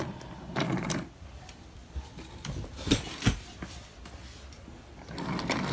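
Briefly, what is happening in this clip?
Wooden toy train engine and cart pushed by hand along wooden track.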